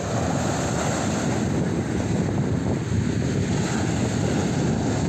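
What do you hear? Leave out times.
Rough surf from a building storm breaking and washing up a pebble beach. Wind rumbles steadily on the microphone.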